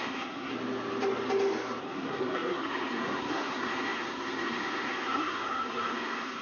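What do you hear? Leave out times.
Bandsaw running steadily while its blade cuts through a rubber hockey puck.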